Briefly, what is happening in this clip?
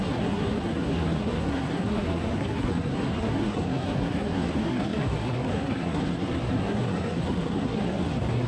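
Small turbojet engine running on a test stand.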